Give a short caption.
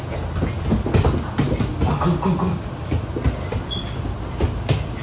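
Soccer ball being dribbled and kicked on a concrete floor in a bare basement: irregular thuds of ball touches and knocks off the concrete wall, with sneaker scuffs and squeaks.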